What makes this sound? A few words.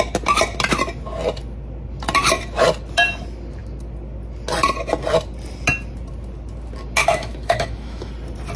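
can and bowl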